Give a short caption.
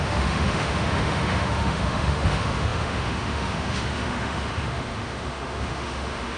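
Diesel engine of a bulk tanker truck running as the truck pulls forward.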